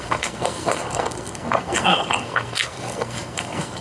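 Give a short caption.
Close-miked chewing and lip-smacking of a person eating soft stewed beef, potatoes and rice by hand: a dense, irregular run of wet mouth clicks and smacks.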